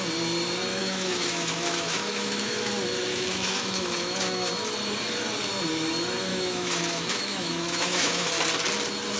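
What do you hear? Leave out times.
Upright bagless vacuum cleaner running steadily on shag carpet, its motor note rising and falling with each push and pull.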